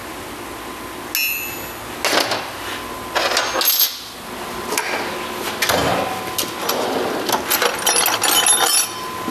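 Metal clicks and clinks as a circlip is fitted with circlip pliers above the distributor drive gear on a Porsche 911E crankshaft nose. About a second in there is one sharp snap with a short metallic ring as the clip springs into place. Scattered clinks of steel tools and parts follow, over a steady shop hum.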